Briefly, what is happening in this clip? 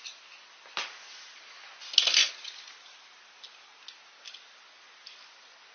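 Light clicks and taps from handling small die-cast toy buses, scattered and irregular.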